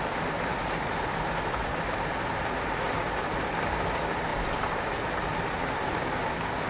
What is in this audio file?
A field recording of rain from my open bedroom window in the UK recorded on a Zoom H8
GSPARRY, Zoom H8